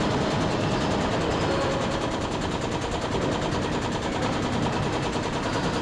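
Steady, rapid mechanical rattling from the hydraulic jack rig pushing a centrifugal compressor's diaphragm bundle along its guide track into the casing.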